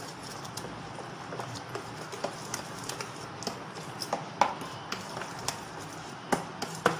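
Metal spoon stirring a thick yogurt marinade in a ceramic bowl, knocking and scraping against the bowl in irregular light clicks.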